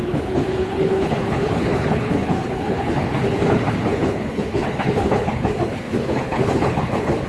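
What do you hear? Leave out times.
E231-500 series electric commuter train pulling away from a standstill: its motor whine rises steadily in pitch as it picks up speed, over a rumble of wheels on rail that grows louder until the cars are rushing past.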